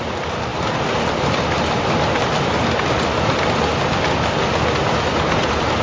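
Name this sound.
power loom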